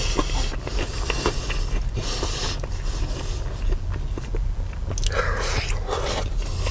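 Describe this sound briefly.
A man chewing and biting into a meat pie with crisp pastry: small crunches and mouth noises.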